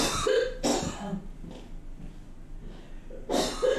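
A person coughing: a loud fit of several quick coughs in the first second, and another cough near the end.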